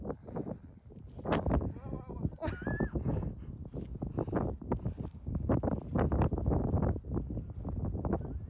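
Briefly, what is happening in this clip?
Wind rumbling and buffeting on the phone's microphone, with a person's voice breaking in now and then in short bleat-like bursts of laughter.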